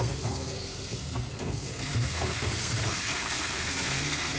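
Hot oil sizzling steadily around a bhatura deep-frying in a kadhai, pressed under the oil with a slotted spoon; the sizzle grows a little stronger in the second half.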